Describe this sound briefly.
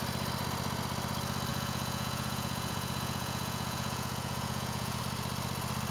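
2008 Cub Cadet LT1050's 23-horsepower two-cylinder Kohler engine running steadily at idle, just started after a fuel filter change while fuel refills the new filter.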